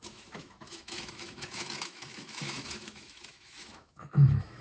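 A sheet of paper being handled and laid out on the bench: crinkly rustling for about four seconds, then a brief low hum near the end.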